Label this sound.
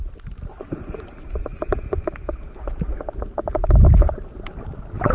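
water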